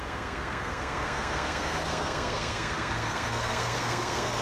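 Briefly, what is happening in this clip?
City road traffic: cars driving past a pedestrian crossing, as a steady rush of tyre and engine noise.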